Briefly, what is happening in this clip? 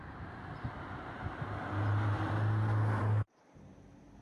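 A car driving past close by.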